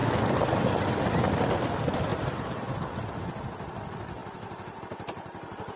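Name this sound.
motorcycle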